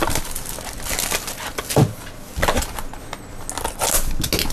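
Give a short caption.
Topps Triple Threads trading-card box being unwrapped and opened by hand: wrapper crinkling and tearing, with the small cardboard inner boxes sliding and tapping on the table. Irregular sharp snaps.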